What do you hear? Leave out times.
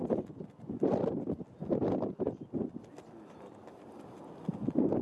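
People talking near the microphone, in irregular bursts mixed with clicks and knocks.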